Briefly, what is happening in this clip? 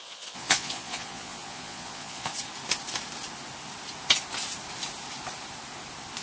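Sheets of paper and printed manuals being handled: soft rustling broken by a few sharp, crisp flaps of paper.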